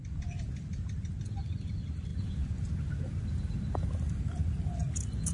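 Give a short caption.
Light crackling and rustling of dry grass and twigs as a baby monkey crawls over them.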